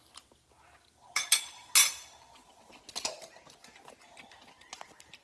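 A metal fork clicking and clinking as a bite of cauliflower fried rice is taken: two sharp, loud clicks about a second and a half and one and a half seconds in, then a few softer ticks.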